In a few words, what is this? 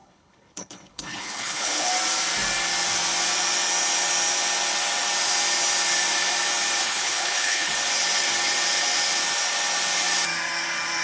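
power tool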